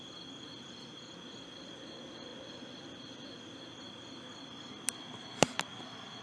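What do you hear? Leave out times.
A steady high-pitched insect trill, as of crickets, with a faint pulsing edge, over a low murmur.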